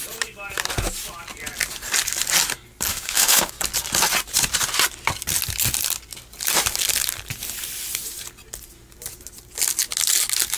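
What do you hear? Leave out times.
Foil wrappers of 2018 Topps Stadium Club baseball card packs being torn open and crinkled by hand: irregular crackling rustles that come and go, with quieter gaps between packs.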